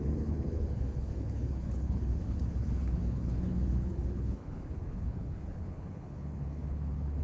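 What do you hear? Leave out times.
Wind buffeting an outdoor camera microphone, a low rumble that surges in gusts and cuts in and out abruptly.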